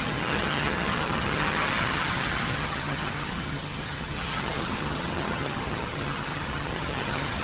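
Sea surf washing against a rocky shore, surging and easing in a couple of swells, with wind rumbling on the microphone.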